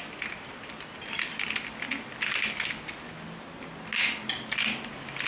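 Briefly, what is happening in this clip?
A Square-1 puzzle being turned at speed: quick clusters of plastic clicks and clacks as its layers are twisted and sliced.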